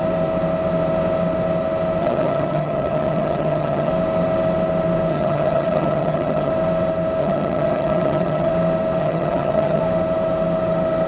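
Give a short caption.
Cabin noise of a Bell 206B-3 JetRanger III helicopter in level flight: the steady high whine of its Allison 250 turboshaft engine and drivetrain over a low hum and the rush of rotor and airflow noise.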